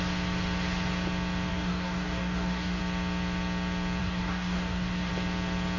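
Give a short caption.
Low, steady mains hum with a stack of evenly spaced overtones, unchanging throughout.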